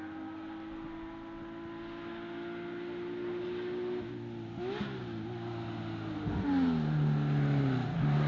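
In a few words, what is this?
rally car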